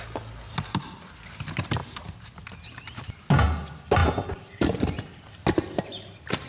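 Knife chopping watermelon against a cutting board: a series of irregular sharp knocks, the loudest about halfway through.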